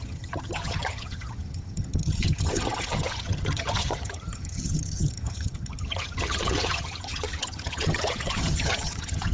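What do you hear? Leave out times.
Water sloshing and splashing at close range, mixed with irregular knocks and rustles of handling.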